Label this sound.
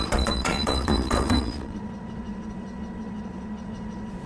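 vending machine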